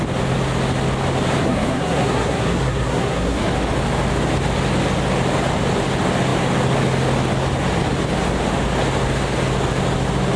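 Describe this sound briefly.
A tour boat's engine running steadily under way, a constant low hum, with water rushing past the hull and wind on the microphone.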